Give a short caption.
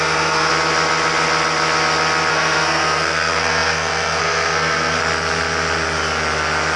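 Paramotor engine and propeller running steadily in flight, loud and close.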